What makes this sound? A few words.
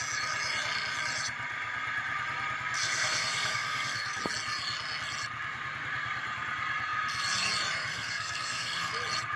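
grinding wheel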